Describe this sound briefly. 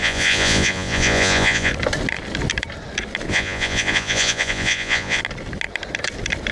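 Mountain bike rolling fast over a rough dirt trail: a dense, continuous clatter of rattles and knocks from the bike with tyre noise on the dirt.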